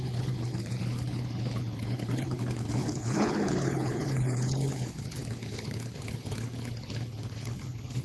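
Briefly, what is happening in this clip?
Car engine idling steadily.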